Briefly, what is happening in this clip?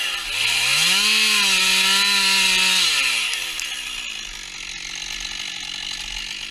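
Holzknecht HS 410 chainsaw delimbing a felled spruce.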